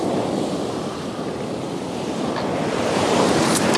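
Surf breaking on a sandy beach, a steady wash of waves that builds slightly towards the end, with wind on the microphone.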